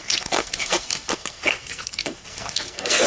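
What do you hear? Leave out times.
Close-miked mukbang eating of marrow bones: chewing and biting with many small wet clicks and smacks, plastic gloves crinkling, and a thin metal pick working marrow out of a bone.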